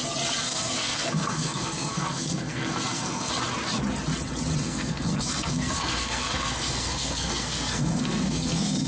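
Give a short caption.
Dishes being washed by hand in a stainless steel sink: a sponge scrubbing pots and bowls.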